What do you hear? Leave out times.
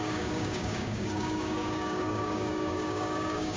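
Loaded coal hopper cars rolling past with steady wheel-on-rail noise and clatter. Over it a multi-chime locomotive horn sounds two blasts.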